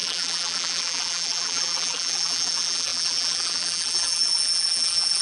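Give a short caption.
Freight train passing, hauled by an ÖBB Taurus electric locomotive.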